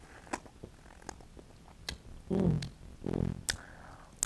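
Close-up mouth sounds of eating king crab: a handful of sharp lip smacks and sucking clicks, with two short low hums about halfway through.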